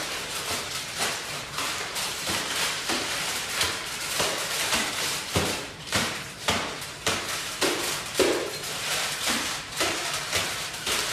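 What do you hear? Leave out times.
Homemade soundsuit of aluminium-foil arm wrappings and a cardboard box crinkling and rattling as the wearer moves.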